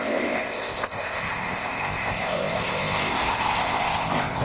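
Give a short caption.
A rally car on a gravel stage comes in, its engine revving up and down through the gears.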